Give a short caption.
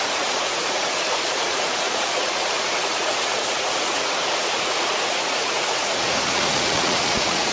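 Waterfall and rocky stream: a loud, steady rush of water falling and running over boulders.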